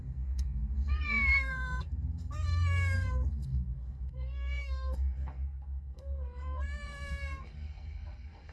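A cat meowing four times, each meow about a second long and sliding slightly down in pitch, over a steady low rumble.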